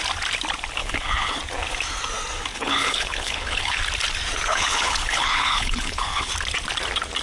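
Wet slapping, squelching and small splashes as live catfish on wet mud are handled by hand, with many short sharp clicks scattered through.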